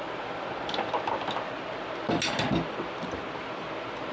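Clicks and knocks of an electric fan motor's metal housing and plastic gearbox parts being handled on a bench, with a sharper knock a little before halfway and a second one just after.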